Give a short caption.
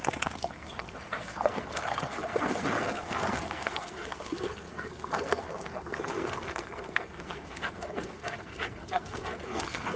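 Puppies splashing through shallow water, with a dog whining on and off.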